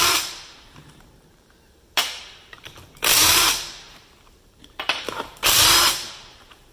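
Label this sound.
power driver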